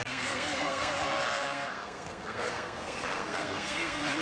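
Motocross dirt bikes racing on the track, their engines revving up and down in quick surges as the riders work the throttle.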